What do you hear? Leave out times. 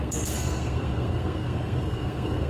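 Steady mechanical hum of an indoor pool room, with a faint high whine.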